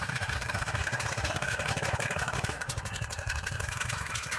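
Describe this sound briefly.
Dompeng diesel engine driving a floating sand-suction pump, running steadily under load.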